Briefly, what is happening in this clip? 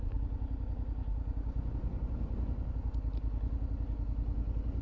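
Honda NC750X's parallel-twin engine idling with a steady low throb.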